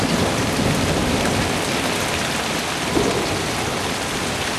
Lyon, Rue Neyret, on a rainy day
Tech Note : Sony ECM-MS907 -> Minidisc recording.
Lyon, France